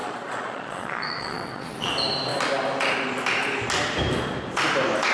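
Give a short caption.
Table tennis rally.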